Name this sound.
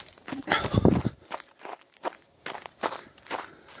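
footsteps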